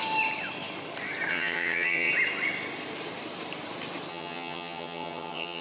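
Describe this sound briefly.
Birds chirping in short runs of quick rising and falling notes.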